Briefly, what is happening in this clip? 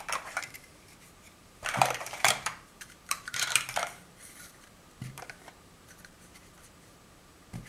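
Large plastic Mega Bloks First Builders blocks clattering against each other on a tabletop as they are pushed around and sorted by hand.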